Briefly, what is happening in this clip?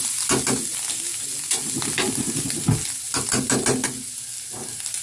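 Ground pork and diced carrots frying in a pan with a steady sizzle, while a spatula scrapes and taps against the pan as it stirs.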